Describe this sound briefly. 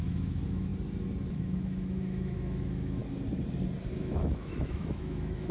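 Steady low engine drone.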